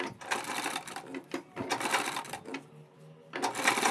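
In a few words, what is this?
sewing machine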